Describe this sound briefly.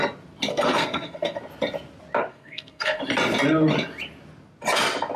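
Irregular knocks and metallic clinks as a motorcycle rear wheel is lifted and worked into place between the swingarm arms, parts bumping against each other as it is positioned.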